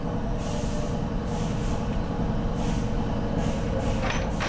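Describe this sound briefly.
A motorcycle engine running steadily.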